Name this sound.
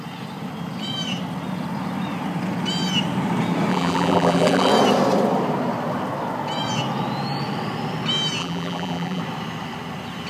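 animal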